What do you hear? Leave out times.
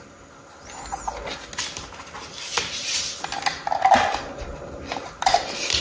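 Scattered small clicks, scrapes and rustles of a rechargeable mini desk fan being handled.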